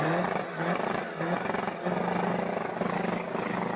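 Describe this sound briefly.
TDI turbodiesel hatchback accelerating hard away. The engine note rises several times and drops back between gear changes.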